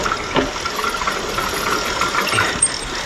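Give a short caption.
Mountain bike rolling down a steep dirt and rock trail: tyres crunching over loose ground.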